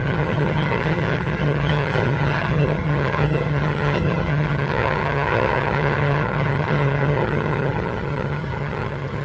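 Audience applauding, a dense, steady clapping noise that eases slightly near the end.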